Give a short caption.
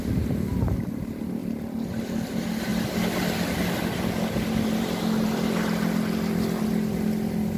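Choppy waves washing and breaking against a concrete seawall.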